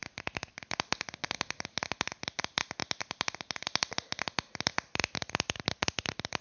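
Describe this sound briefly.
Long fingernails tapping rapidly on a plastic phone case held right at the microphone, making a dense, continuous run of quick clicks.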